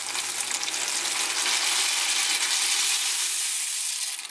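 Dry short pasta poured from a plastic container into a pan of water at a rolling boil: a dense hissing, sizzling rush that grows louder and cuts off suddenly near the end.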